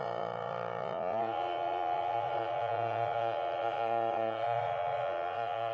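Chainsaw cutting through a giant angsana tree stump, running steadily under load; its pitch sags near the start and climbs back about a second in.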